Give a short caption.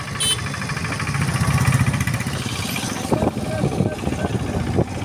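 Motorcycle running, heard from the pillion seat on the move, with a steady low rumble and road noise under a man's talking.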